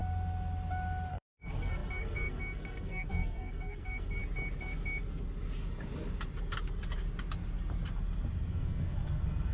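Van engine running with a steady low hum while a dashboard warning chime sounds, first as a steady tone and then as a quick, evenly repeating beep that stops about halfway through. A few light clicks follow near the end.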